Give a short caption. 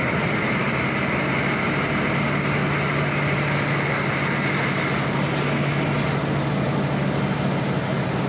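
Steady drone of a vehicle's engine and tyres heard from inside its cabin as it climbs a curving elevated ramp.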